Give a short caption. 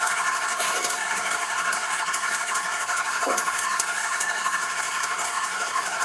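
KitchenAid stand mixer with its whisk attachment running in a steel bowl of cake batter: a steady motor whine with several pitches.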